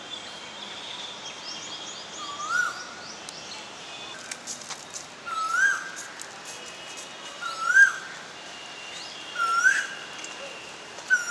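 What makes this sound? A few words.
bird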